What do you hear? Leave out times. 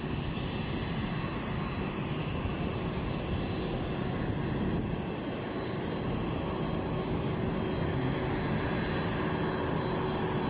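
Boeing 767 airliner's twin jet engines running at low thrust as it taxis, a steady rumble with a high whine that grows slowly louder as the aircraft draws near.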